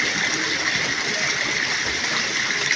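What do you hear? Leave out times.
Steady, continuous rush of running water.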